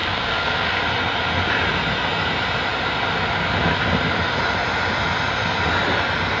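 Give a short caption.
Small handheld torch flame hissing steadily as it heats the cut end of a nylon rope to fuse the fibres.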